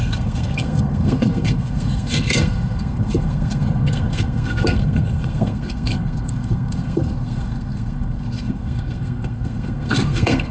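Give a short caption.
Front brake caliper of a Toyota RAV4 being worked back onto its pads and rotor.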